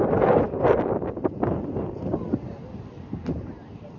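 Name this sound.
wind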